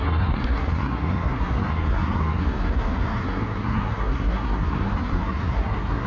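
Steady low rumble of background road traffic.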